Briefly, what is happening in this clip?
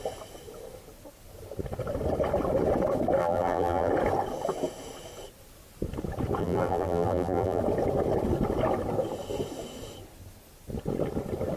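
Scuba diver breathing underwater through a regulator.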